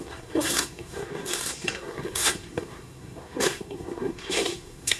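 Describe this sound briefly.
A wine taster slurping and swishing a mouthful of red wine, drawing air through it in a series of about eight short, hissy sucks.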